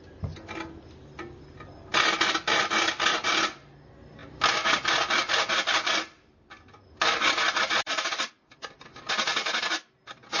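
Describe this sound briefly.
A metal file rasping across the teeth of a small hand saw, sharpening them.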